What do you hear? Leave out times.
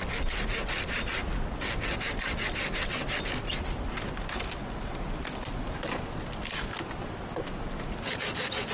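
Hand saw cutting through dead branches with quick back-and-forth strokes, in bouts broken by short pauses.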